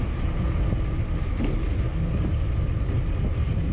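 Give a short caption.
Steady rumble of wind buffeting and tyre noise picked up by a bicycle-mounted camera's microphone while riding on a paved bike path, with a faint steady high hum.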